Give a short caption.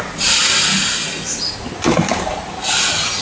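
Breathing on the mouthpiece of a Mares Horizon semi-closed rebreather with the lever set to the loop, to pull a vacuum for its pre-dive leak check.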